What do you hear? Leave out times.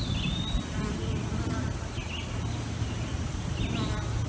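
A songbird, which the listener thinks is a scarlet tanager, singing close by in short phrases.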